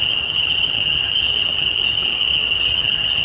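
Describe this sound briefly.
A chorus of frogs calling, a steady high-pitched din that keeps on without a break.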